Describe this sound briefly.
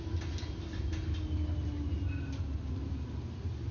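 Inside an Iveco Urbanway city bus under way: a steady low rumble from engine and road, with the drivetrain's whine rising and falling in pitch as the bus speeds up and slows.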